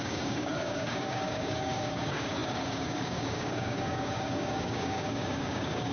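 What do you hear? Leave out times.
Hot-rolling mill running: electric-motor-driven roll stands pass a red-hot steel bar through the rolls and along the steel guide trough.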